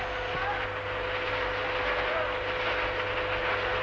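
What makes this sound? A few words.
insects, machine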